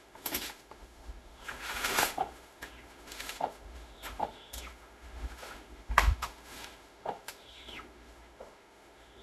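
Green corn husks being torn off ears by hand: short rips and crackles of the leaves, one longer rip about one and a half seconds in and a sharp snap past the middle. A hen gives a few short falling calls now and then.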